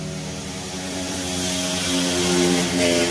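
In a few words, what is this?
engine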